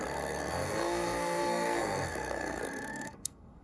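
A 12-volt chemical backpack sprayer pump is run through its speed controller. Its motor hum rises in pitch as it is turned up, holds steady, then falls as it is turned down, with a steady high whine alongside. It cuts off a little before the end.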